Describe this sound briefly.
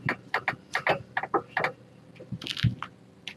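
DSLR camera shutter firing in a continuous burst.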